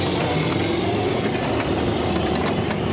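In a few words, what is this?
tracked vehicle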